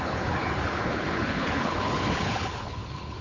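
A car pulling up and slowing to a stop, with steady engine and tyre noise that falls away about two and a half seconds in.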